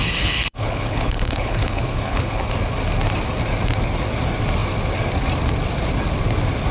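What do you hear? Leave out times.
Cervelo Caledonia road bike rolling along: a steady rush of wind and tyre noise, with scattered light clicks.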